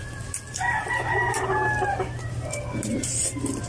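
A rooster crowing once, faint, a call of about a second and a half starting about a second in.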